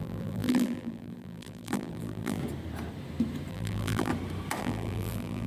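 Plastic miniature circuit breakers being unclipped from and snapped onto a metal DIN rail in a distribution board: several sharp clicks and knocks about a second apart, over a low steady hum.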